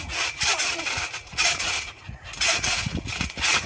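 Trampoline mat flexing under a phone lying on it as someone bounces: repeated rough rubbing and scraping noises with dull thumps, coming irregularly several times a second.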